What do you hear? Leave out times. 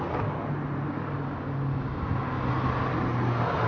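Road vehicles passing close by.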